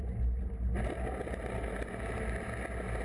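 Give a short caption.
Twin Yanmar sterndrives running under joystick control, heard underwater beneath the hull: a steady engine and propeller drone with churning water. It swells a few times as the drives are worked.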